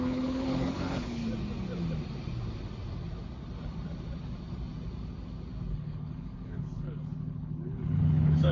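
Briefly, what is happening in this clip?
Swapped-in Toyota 2JZ-GTE turbocharged straight-six heard from inside the Hilux's cab, pulling hard through the gears.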